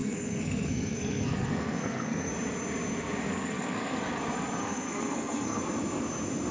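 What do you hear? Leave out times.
Jet engines of an aerobatic display formation flying overhead: a steady loud jet rush.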